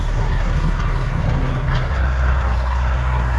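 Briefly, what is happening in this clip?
Kubota compact tractor's diesel engine running steadily while working, with a whine that rises and falls in pitch over the engine.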